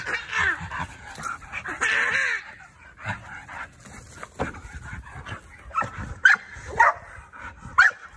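Dog whining and yipping in the first few seconds, then a run of short, sharp barks about every half second near the end.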